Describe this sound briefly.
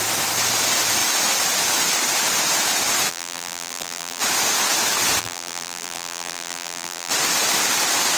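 Hot spring water cascading and splashing over steaming mineral terraces into shallow pools, a steady rushing hiss with no breaks.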